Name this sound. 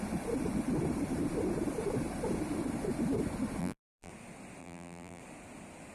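river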